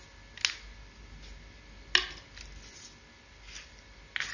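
Black plastic cable ties being handled and set down on a table: a few light clicks and ticks, the sharpest about two seconds in and a short cluster near the end.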